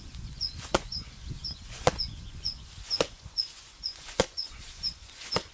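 Punches landing with sharp slaps at an even pace of about one a second, six in all. A faint high chirp repeats about twice a second behind them.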